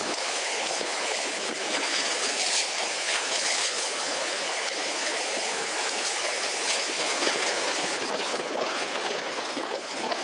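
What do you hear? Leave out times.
Steady rushing of water along the hulls of a Tricat 25 Evolution sailing catamaran moving fast through choppy sea, mixed with strong wind buffeting the microphone.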